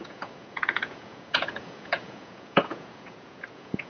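Computer keyboard typing: irregular keystrokes, with a quick run of several keys just before a second in and single strokes after, the loudest near the end.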